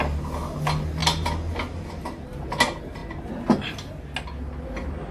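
Irregular metallic clicks and clinks of hand tools and fittings being handled on a motorcycle's exhaust header, with a low steady hum beneath.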